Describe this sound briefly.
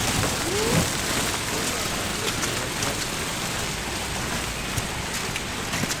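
Wet snow falling just above freezing, a steady rain-like hiss of flakes and drops landing, with scattered small ticks.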